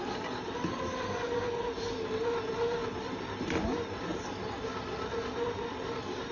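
Steady electric motor hum, slightly wavering in pitch, with a single sharp click about three and a half seconds in.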